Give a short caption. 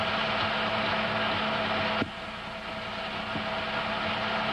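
Steady whir of a home-movie film projector's motor and fan.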